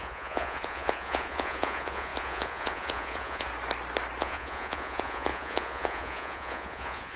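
Audience applauding: a dense patter of many hands clapping with sharper single claps standing out, thinning out near the end.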